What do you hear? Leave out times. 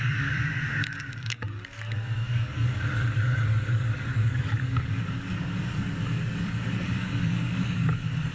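Krash 50 Cal stand-up jet ski's two-stroke engine running under way, its pitch climbing and falling again and again as the throttle is worked.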